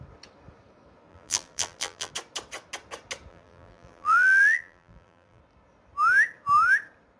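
A quick run of about ten sharp clicks that get fainter, then an Indian ringneck parakeet whistling: one long rising whistle, followed by two shorter rising whistles in quick succession.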